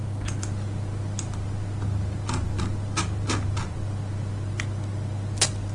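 Scattered, irregular clicks of a computer mouse and keyboard during web browsing, the loudest about five and a half seconds in, over a low steady electrical hum.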